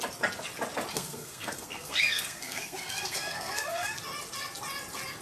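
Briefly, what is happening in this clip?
Chickens clucking in a yard, many short calls one after another, with ducks dabbling and splashing in a shallow pan of water.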